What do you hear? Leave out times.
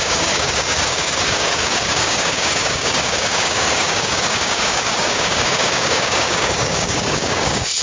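Steam gun of an LPG-fired mobile steam car wash machine hissing loudly and steadily as it blasts steam onto a car's body panel.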